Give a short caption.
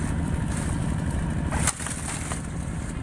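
Dry bamboo leaves and twigs crackling and snapping a few times over a steady low rumble.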